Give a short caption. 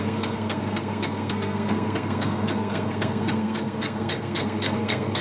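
Boxford metal lathe taking a parting-tool cut into a steel bar clamped off-centre in a four-jaw chuck.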